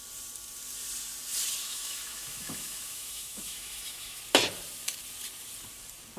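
Liquid nitrogen boiling with a faint sizzle as a rose is held in it, broken by a few sharp knocks, the loudest about four and a half seconds in.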